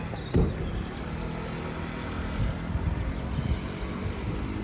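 A steady low hum of an idling engine, with one sharp thump about half a second in.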